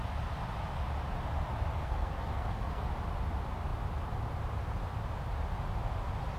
Robert Morris Earthwork/Johnson Pit #30 - Johnson Pit #30
A recording from within Robert Morris' monumental piece of Land Art 'Untitled'/'Johnson Pit #30'.
Created out of a defunct gravel pit, 'Johnson Pit #30' was long situated in the middle of farmland. With encroaching development pollution (both in the traditional sense and as sound pollution) has taken its toll on the work.
Part of a series of field recording in Earthworks/Land art.
Kent, WA, USA